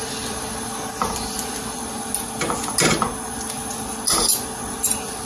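Metal forks scraping and tapping against a nonstick wok as stir-fried rice vermicelli is tossed: a few light clicks and scrapes over a faint steady hum.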